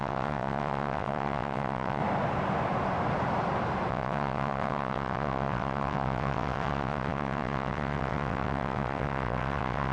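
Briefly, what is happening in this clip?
Airbus A319 jet airliner on landing approach, the steady rush of its CFM56 turbofans growing gradually louder as it nears.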